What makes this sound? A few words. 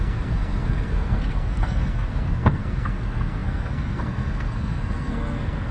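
vehicle interior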